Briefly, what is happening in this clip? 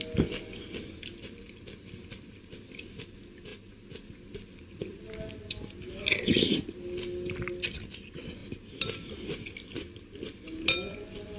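Eating seblak with a metal spoon from a bowl: the spoon clinks and scrapes against the bowl, with slurps and chewing of the broth, softened crackers and greens.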